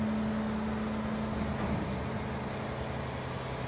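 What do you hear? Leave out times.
A Mack rear-loader garbage truck running steadily, with a droning hum and a held tone.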